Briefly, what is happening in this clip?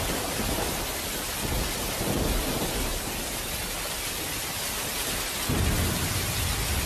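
Steady rain with rolling thunder.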